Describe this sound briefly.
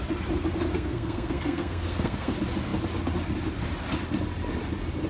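Loaded covered hopper cars of sand rolling past at close range: a steady heavy rumble of steel wheels on rail, with sharp clacks now and then as the wheels pass over the track.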